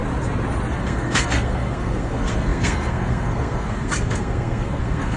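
Steady city street traffic rumble with a low engine hum, broken by a few short sharp clicks.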